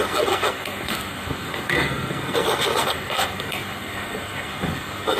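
A metal spoon stirring and scraping thick batter against a stainless steel mesh sieve to push it through, in soft, irregular scrapes, with one sharp click a little over one and a half seconds in.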